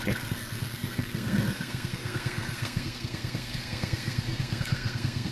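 Vevor essential oil distiller running, making a low, even, rapid pulsing of several beats a second. A few light knocks near the start come from the hose and glass jar being handled.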